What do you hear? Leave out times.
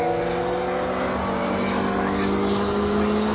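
Classic racing motorcycle's engine at speed, receding down the straight.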